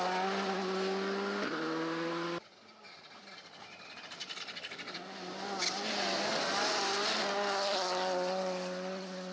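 Skoda Fabia R5 rally car's 1.6-litre turbocharged four-cylinder engine at high revs close by, its note dropping with an upshift a couple of seconds in; then, after a sudden cut, a VW Polo R5 rally car's engine approaching on gravel, growing louder and holding high revs as it passes.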